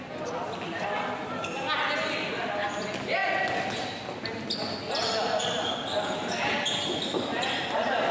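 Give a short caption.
Players and onlookers shouting during a futsal match in a large hall, with the hollow thuds of the ball being kicked and bouncing on the hard court.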